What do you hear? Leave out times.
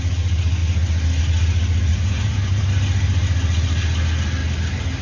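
Amtrak P42 Genesis diesel locomotive running past with a steady low engine rumble.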